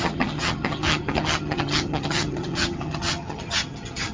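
Hand trigger spray bottle squeezed over and over, giving a quick, even run of short hissing squirts, about four or five a second, as it mists disinfectant.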